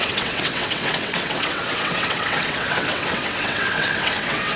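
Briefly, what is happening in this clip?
Semolina and milk simmering in a frying pan while being stirred with a spatula, thickening as it cooks: a steady crackling hiss with many small bubbling pops, and a few short faint squeaks.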